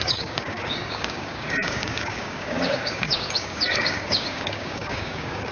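A small bird singing outdoors: two quick runs of high, sweeping chirps, a short one at the start and a longer one about two and a half seconds in, over faint background sound with a few light taps.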